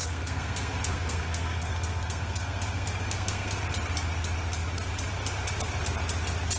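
Diesel-electric locomotive no. 4557 running loud as it rolls slowly past at close range: a heavy, steady low engine hum with a fast, even chatter of about five beats a second on top.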